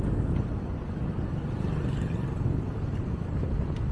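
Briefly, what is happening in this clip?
Steady low rumble of a motorcycle under way, the engine blended with road and wind noise.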